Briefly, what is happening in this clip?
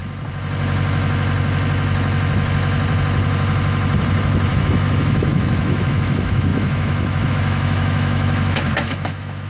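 Case 580K backhoe's diesel engine running steadily while its backhoe boom, stick and bucket are worked.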